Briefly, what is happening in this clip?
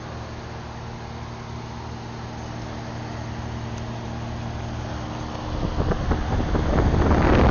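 1983 General Electric Executive Weathertron heat pump's outdoor unit running in cooling mode: a steady hum of the condenser fan and compressor, a little bit noisy, with most of the noise seeming to come from the fan motor rather than the compressor.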